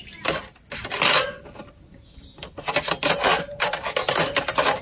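Stainless steel parts of a CAPTAIN STAG V-type folding barbecue grill clinking and clattering: two sharp knocks in the first second or so, then a run of rapid light metallic clicks from about three seconds in as the wire rack is set into the firebox.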